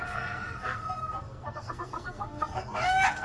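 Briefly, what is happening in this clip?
Hamburg chickens: a rooster crowing in a long held note.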